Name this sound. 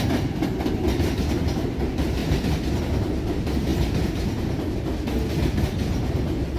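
subway train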